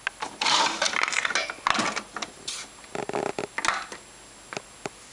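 Keurig coffee maker being loaded with a hot cocoa K-cup. Crackling and plastic clicks come first, then sharp knocks about one and a half and three and a half seconds in as the lid is shut down on the pod, and a few light clicks follow.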